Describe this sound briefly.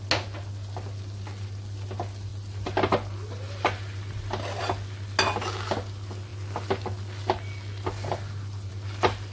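Steel spatula stirring grated coconut, sugar syrup and ghee in a metal kadhai.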